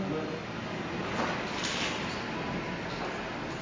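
Steady noise of road traffic, like a heavy vehicle passing, with low murmured voices in the room.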